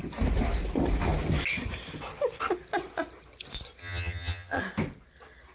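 Excited dogs, a malamute and a husky, whining and whimpering in several short cries, with thumping and scuffling as they move about. The whining comes from their excitement before going out.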